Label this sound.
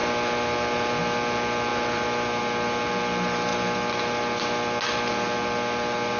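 mains hum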